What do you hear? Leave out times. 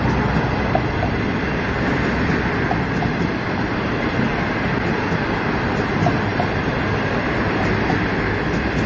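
Green 25G-type passenger coaches rolling past at steady speed: a continuous rumble of wheels on rail with occasional light clicks.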